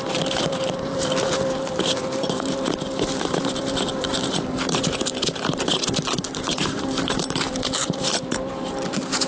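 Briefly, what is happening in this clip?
Hand tools scraping and clinking against roof shingles and flashing in quick, irregular knocks, over a steady hum.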